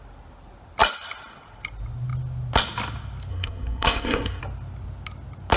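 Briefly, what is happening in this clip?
CO2 air pistol firing about fifteen sharp shots.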